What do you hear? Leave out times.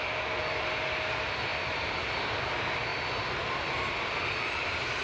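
Jet airliner engines at takeoff power at close range.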